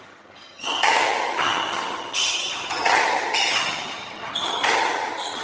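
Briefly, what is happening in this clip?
Squash rally.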